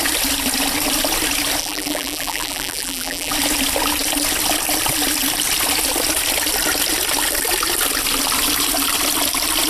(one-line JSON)
{"title": "Malinica, Klana, water stream", "date": "2008-07-08 12:30:00", "description": "Water stream below a small concrete bridge - you can hear a special: \"concrete reverb effect\" on this recording (-.", "latitude": "45.47", "longitude": "14.38", "altitude": "607", "timezone": "Europe/Ljubljana"}